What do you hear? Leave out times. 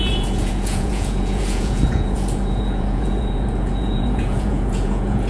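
Steady background hum and noise, with faint scattered crackles and crinkles from pani puri shells being cracked open and an egg roll's paper wrapper being peeled back.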